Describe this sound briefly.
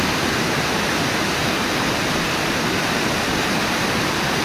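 Brooks Falls rushing: the river pouring over the falls in a steady, even noise of water that does not change.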